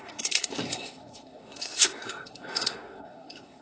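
£2 coins clicking against each other as a stack is handled and thumbed through in the fingers: a few scattered short clicks, the sharpest about two seconds in.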